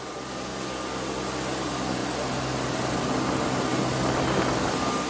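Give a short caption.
Daikin chiller's eight-cylinder reciprocating refrigeration compressor running steadily at close range.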